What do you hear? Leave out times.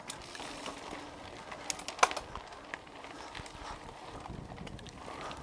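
A mountain bike rattling and clicking as it rolls over a rough dirt trail.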